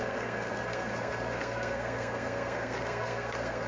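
Stingray stewing in coconut milk (ginataang pagi) simmering in an aluminium pot, with many small scattered bubble pops over a steady low hum.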